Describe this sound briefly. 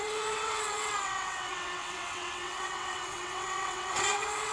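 Dremel rotary tool with a small wire wheel whining steadily at high speed, scouring hardened grease varnish and corrosion out of an outboard's steering pivot tube.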